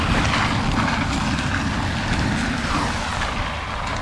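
Wind and rain buffeting the camera's microphone in a downpour: a steady rushing noise with a low rumble that slowly fades.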